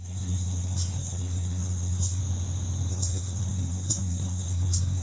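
Steady high-pitched insect chorus, with a sharper chirp about once a second, over a low steady hum.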